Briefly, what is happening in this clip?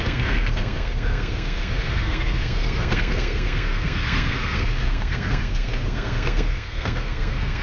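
Mountain bike riding over a dirt forest singletrack, heard from a camera on the bike or rider: a steady low rumble of wind buffeting the microphone, broken by frequent clicks and knocks as the bike rattles over bumps.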